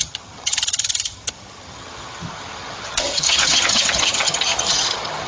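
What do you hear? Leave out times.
Wind-up spring starter on a cold 1966 Briggs & Stratton 3.5 hp mower engine being cranked with the choke on: rapid clicking in three short bursts, a quieter pause.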